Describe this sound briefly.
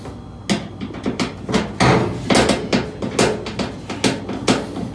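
Screwdriver and screws worked by hand at a front-loading washer's plastic door-lock housing: a run of irregular clicks and light knocks.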